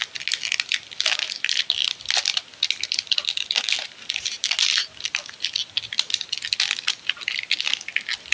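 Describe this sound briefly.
Plastic lollipop wrappers crinkling and crackling as they are twisted and pulled off by hand: a quiet, dense run of quick crackles with the odd sharper snap.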